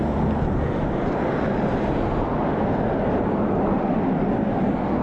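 Wind rushing over the microphone of a camera carried while cycling along a road, a steady dull noise.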